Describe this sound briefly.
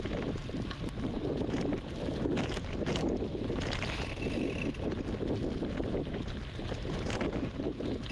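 Steady wind rush on an action camera's microphone from riding a mountain bike downhill on dirt singletrack, with frequent rattles and knocks from the bike over bumps.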